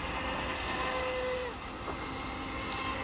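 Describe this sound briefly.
X-Blaze RC speedboat's water-cooled brushless outrunner motor whining at speed across the water.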